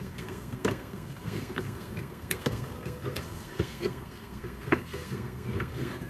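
Scattered small plastic clicks and taps as a jointed doll's arms and hands are handled and pressed onto a plastic toy motorcycle's handlebars, a few sharp clicks spread over several seconds.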